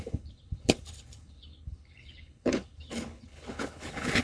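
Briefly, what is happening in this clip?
Pita bread dough being handled on a table covered with plastic sheeting: the plastic rustles and crinkles.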